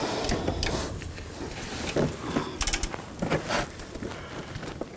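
Hand ratchet with a T40 socket working a bolt loose: scattered clicks and knocks of the tool, with a quick run of ratchet clicks about halfway through.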